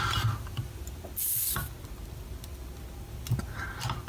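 A screwdriver tip clicking and scraping against a beer bottle's metal crown cap as it is worked under the cap's edge to pry it off, in a few small clicks. A brief hiss comes about one and a half seconds in.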